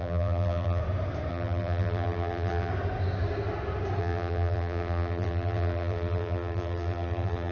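Steady low rumble under a hubbub of voices, echoing in an underground car park.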